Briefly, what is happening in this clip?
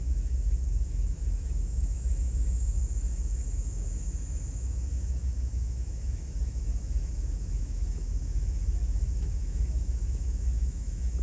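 Insects chirring steadily in a high band, swelling a little now and then, over a steady low rumble.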